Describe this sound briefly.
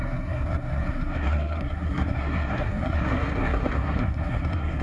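Racing go-kart engine running hard on a dirt oval, recorded onboard, with its note rising and falling lap after lap through the turns.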